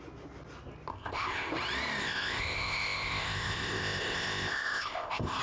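Electric hand drill with a twist bit boring into the plywood lid of a speaker box. The motor whines up to speed about a second in, dips briefly in pitch, runs steady, then winds down with a falling whine near the end.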